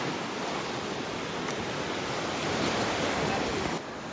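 Surf washing onto a beach, a steady rush of waves with wind on the microphone; it drops a little in level near the end.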